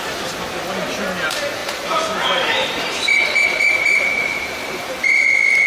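Swimming referee's whistle: a few short blasts about three seconds in, then a long steady blast from about five seconds in. This is the start signal for a backstroke race, short whistles to get the swimmers ready and the long whistle calling them into the water.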